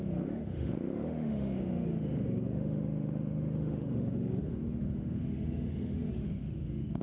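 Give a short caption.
Can-Am ATV engine working through deep muddy water.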